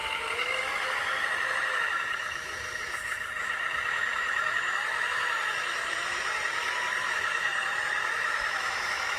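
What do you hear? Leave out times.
1/14-scale RC construction machines running, a steady high-pitched whine from their small motors and drive gear.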